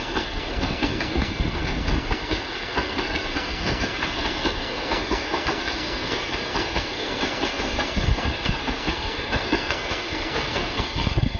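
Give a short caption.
Passenger railway coaches rolling past, with steel wheels clattering over the rail joints.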